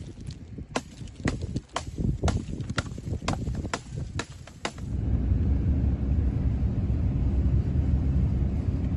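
Repeated hammer blows, about two a second, on an ice-coated metal gate as someone tries to break it free. About five seconds in these give way to a pickup truck running, a steady low rumble heard from inside the cab.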